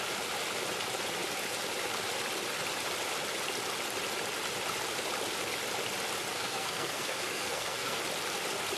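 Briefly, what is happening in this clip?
River water rushing over rocks and small falls: a steady, even rush that does not change.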